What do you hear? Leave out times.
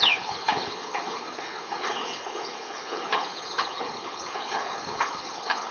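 Common tailorbird calling.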